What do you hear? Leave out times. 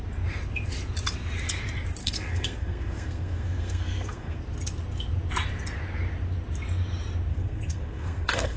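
Irregular small clicks of metal and plastic Beyblade top parts being handled and fitted together, with a steady low hum underneath.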